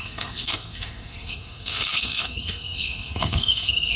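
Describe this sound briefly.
Bitter bamboo shoots being worked by hand and knife: their sheaths are torn and snapped, making an irregular string of sharp tearing and snapping sounds, mixed with rustling in dry leaves.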